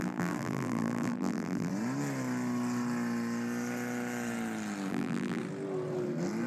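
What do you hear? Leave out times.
Stock car engines revving up and down as the cars lap an oval track.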